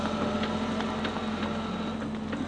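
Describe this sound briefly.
John Deere 325G compact track loader's diesel engine running steadily under load as it pushes dirt.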